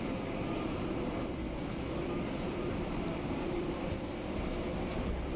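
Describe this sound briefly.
Steady, loud mechanical rumble and hiss of airport and aircraft machinery, heard inside an enclosed jet bridge.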